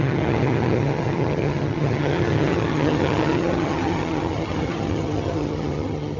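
A pack of winged 358 sprint cars racing past, their methanol-burning V8 engines running hard together in a loud, dense mass of engine noise. It fades slightly toward the end as the field moves away.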